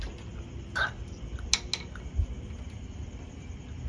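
A few small clicks while a freshly caught fish is held and unhooked by hand: a short sound about half a second in, then two sharp clicks close together a little later.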